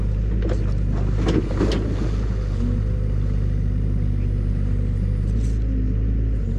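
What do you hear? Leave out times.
A New Holland mini excavator's diesel engine running steadily while it digs.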